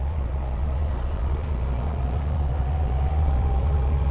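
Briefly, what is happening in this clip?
Scania DC13 13-litre inline-six diesel of a Scania K360IB bus running under way, a steady low drone.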